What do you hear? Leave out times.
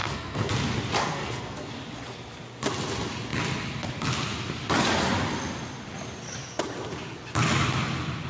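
Basketballs bouncing on a hardwood gym court: repeated irregular thuds, one after another, each ringing on briefly in the large hall.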